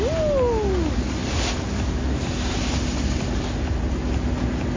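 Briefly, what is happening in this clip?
Tour boat's engine running steadily under way, with the wake splashing along the hull and wind buffeting the microphone.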